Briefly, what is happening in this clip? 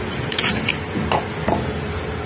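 Kitchen knife cutting shallot and garlic cloves in the hand, with pieces dropping into a chopper bowl.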